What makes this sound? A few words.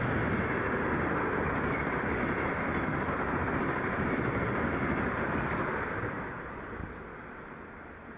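high-speed train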